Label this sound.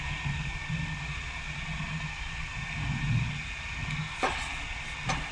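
mouse click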